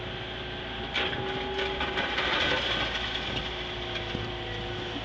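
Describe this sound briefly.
Caterpillar M312 wheeled excavator's diesel engine and hydraulics running steadily under working load, heard from inside the cab, the engine's tone dipping as the machine works.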